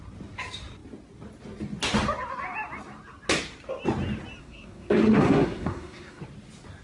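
A few sharp hand slaps and thuds in a small room, the loudest about four and a half seconds in.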